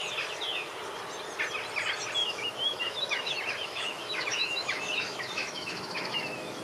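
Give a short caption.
Several songbirds chirping and trilling, many short overlapping calls throughout, over a steady outdoor background hiss.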